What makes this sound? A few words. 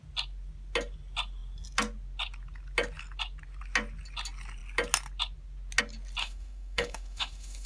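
clock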